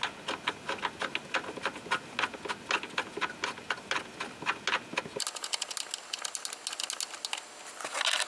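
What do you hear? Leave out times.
Small hand ratchet clicking in quick runs, with light metal tool clatter, as the throttle body's mounting bolts are driven in and tightened.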